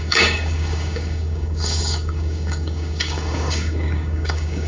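A metal spoon clinks sharply once against a ceramic plate about half a second in, then softer eating noises over a steady low hum.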